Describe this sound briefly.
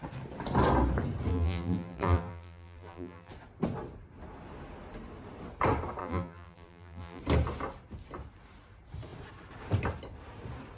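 A pull-out sofa bed being opened by hand.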